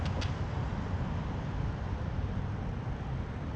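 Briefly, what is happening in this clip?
Road traffic at a signalled intersection: motor vehicle engines running and passing.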